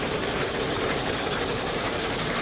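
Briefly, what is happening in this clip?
Claas combine running with its F535 MaxFlex 35-foot flex header.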